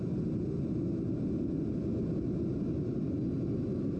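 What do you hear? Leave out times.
Rushing air and ducted-fan noise from a camera in the cockpit of a 90 mm electric ducted fan RC jet in flight.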